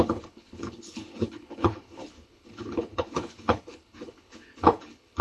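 Hard plastic parts of a GreenStalk vertical planter knocking and clicking irregularly as the top watering tray is lined up and hooked onto the top tier, with one louder knock about four and a half seconds in.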